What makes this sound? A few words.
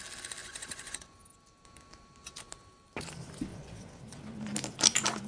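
sewing machine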